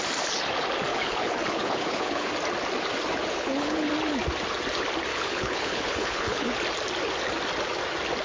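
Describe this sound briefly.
Stream water running over rock, a steady rushing.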